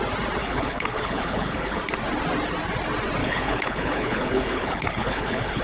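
Four sharp computer mouse clicks, unevenly spaced, over a steady background hiss.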